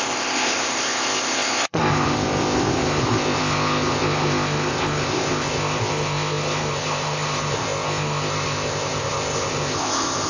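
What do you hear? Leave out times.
Steady jet engine roar and rushing air noise from military jet aircraft in flight, with a strong low hum underneath.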